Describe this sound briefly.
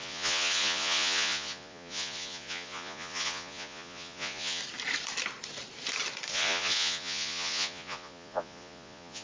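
Clear plastic strawberry clamshell and a plastic produce bag crinkling as they are handled.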